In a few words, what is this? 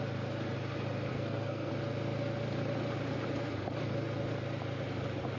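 motorcycle engine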